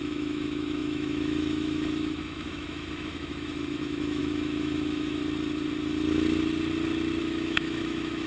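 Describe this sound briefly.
Ducati Monster 795's air-cooled L-twin engine running at cruising speed, its note swelling briefly a few times as the throttle opens.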